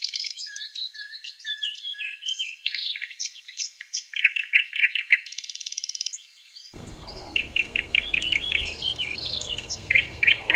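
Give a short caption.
Background nature-sound recording of several songbirds chirping, with rapid trills of repeated notes and short whistles throughout.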